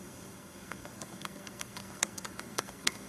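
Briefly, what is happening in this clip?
Laptop keyboard being typed on.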